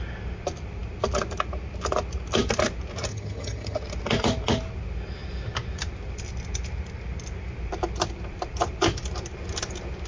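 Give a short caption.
Scattered light clicks and taps of a small Phillips precision screwdriver driving screws into a laptop's plastic bottom cover.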